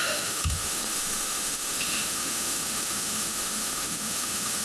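Steady hiss of background noise, strongest in the upper range, with a short low thump about half a second in.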